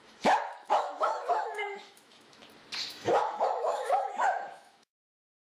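Dog barking in short, quick barks, in two runs with a pause between. It cuts off suddenly about five seconds in.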